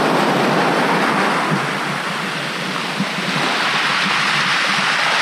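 Sea surf washing up and drawing back on a shingle beach, a steady rush that is loudest at first, eases about halfway, then builds a little again.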